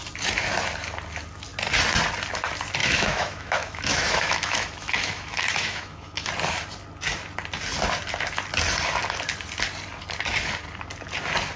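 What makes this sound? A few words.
crunchy snack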